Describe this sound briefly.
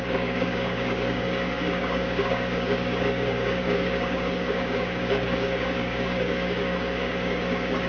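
Steady background hum made of several constant tones over a faint crackle.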